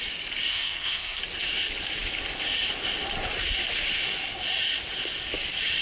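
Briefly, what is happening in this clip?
Mountain bike riding over a dirt singletrack trail.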